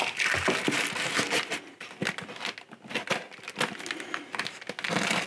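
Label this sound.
plastic bag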